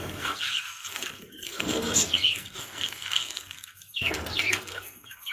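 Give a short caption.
Domestic pigeons cooing and flapping their wings.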